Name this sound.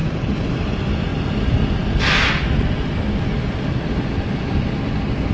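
ambient noise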